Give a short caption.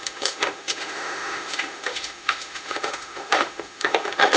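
Hands working at an old electrical fuse box: a run of irregular small clicks and knocks from switches, wires and plastic fittings.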